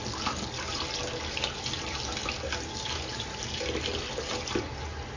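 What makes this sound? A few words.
water tap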